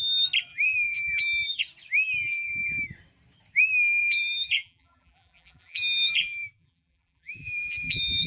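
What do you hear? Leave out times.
Prenjak (a prinia) singing.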